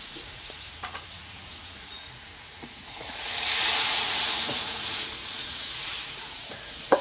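Food sizzling in a hot metal pan as it is stirred with a spoon; the sizzle swells about a third of the way in, then dies back. A single sharp knock comes near the end.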